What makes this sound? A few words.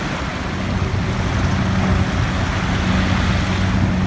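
ocean waves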